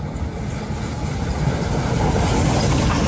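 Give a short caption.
Heritage train hauled by steam locomotive 3265 with diesel 4501 passing through at speed.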